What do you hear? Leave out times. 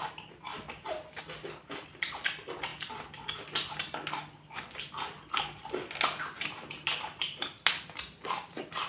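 Close-miked eating: bites into a raw cucumber and chewing, heard as irregular crisp crunches and mouth clicks throughout.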